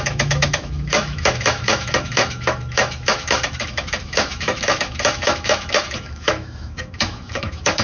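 Stock slip-on muffler of an Indian Scout Rogue clacking at its loosened joint with the header pipe as it is wiggled back and forth by hand, its clamps and bolts already removed. It makes a quick, uneven series of clicks and knocks, about four a second.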